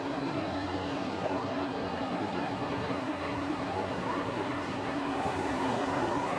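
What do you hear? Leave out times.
Heavy diesel engine running steadily over city street traffic.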